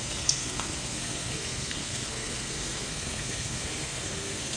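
Slivered garlic sizzling steadily in hot oil in a wok as it browns, with one short click about half a second in.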